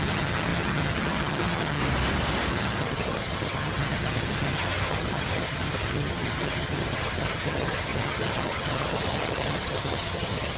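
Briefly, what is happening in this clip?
Freight train of open gondola wagons rolling past close by: a steady rumble and hiss of steel wheels on the rails, with occasional sharp knocks from the wheels passing rail joints.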